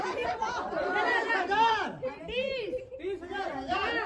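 Overlapping chatter: a small group of people talking at once, with no single voice clear.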